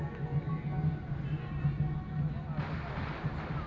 內湖區湖濱里, Taipei City - soundwalk
Traditional Festivals, The sound of firecrackers, Traffic Sound
Please turn up the volume a little. Binaural recordings, Sony PCM D100+ Soundman OKM II